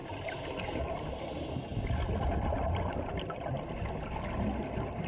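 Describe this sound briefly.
Scuba divers breathing through regulators underwater.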